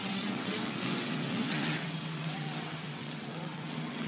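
Motocross dirt bikes running on a dirt track, engine pitch wavering up and down as the riders work the throttle.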